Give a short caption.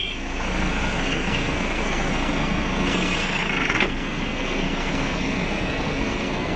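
Tour coach engine idling as a steady low hum.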